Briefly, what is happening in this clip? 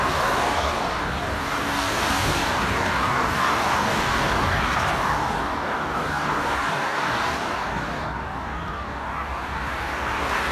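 Road traffic on a multi-lane city street: a steady hum of engines and tyres.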